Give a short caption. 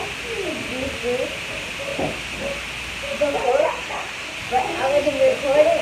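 A girl's voice making wordless, effortful murmurs and hums in bursts while she climbs a step ladder.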